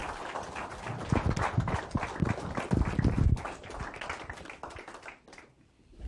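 Audience applauding, with a few low thuds about two and a half seconds in; the clapping thins out and dies away near the end.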